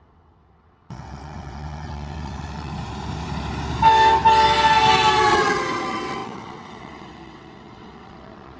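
Semi truck's air-powered train horn sounding a loud multi-note chord as the truck passes, with a brief break, the chord dropping in pitch as it goes by. Engine and tyre noise build before the horn and fade away after it.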